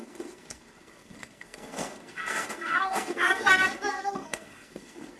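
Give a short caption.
Indistinct, muffled voices and a toddler's babble, with repeated knocks and clatters throughout.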